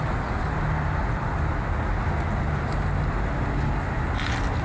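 Steady low rumble of outdoor road traffic. About four and a half seconds in comes a short cluster of crisp clicks as bonsai cutters snip small twigs off the bald cypress.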